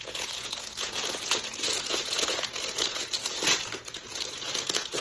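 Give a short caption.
A small plastic packet of croutons crinkling and crackling as it is worked open by hand.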